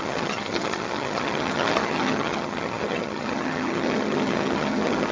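Cabin noise of a 4x4 driving on a rough dirt track: a steady rumble of tyres and engine with many small rattles and ticks from gravel and the bodywork. A faint engine hum rises slightly about halfway through.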